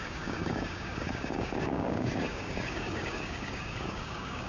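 Outboard motor running steadily, pushing the boat along, with a short louder rustle-like burst about two seconds in.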